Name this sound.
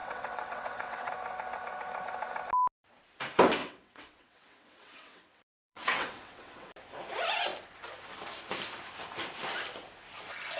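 foley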